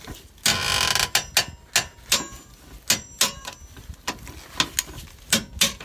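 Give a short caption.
A hand ratchet clicking in short runs, with metal clinks of socket and wrench, as the lower suspension arm's mounting bolts are tightened to torque plus an angle.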